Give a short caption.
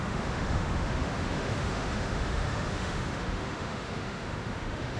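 Ocean surf washing steadily onto a rocky shore, with wind gusting over the microphone.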